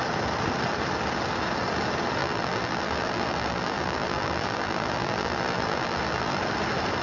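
Propane burner running with a steady, even rush of flame noise.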